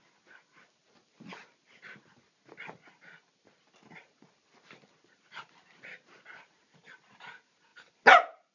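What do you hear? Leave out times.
Cavalier King Charles spaniel growling and yapping in a string of short sounds as it plays at a toy.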